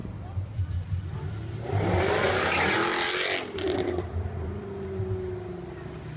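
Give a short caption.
Ferrari engine revving up through the gears, heard from inside the cabin.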